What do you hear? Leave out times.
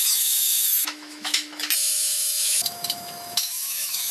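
Woodworking layout sounds in short edited clips: wood blocks handled on the bench and a pencil scratching marking lines on the wood. Under them runs a steady hum that changes pitch abruptly at each cut.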